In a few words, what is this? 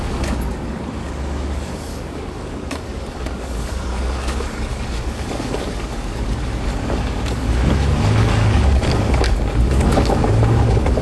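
4x4 engine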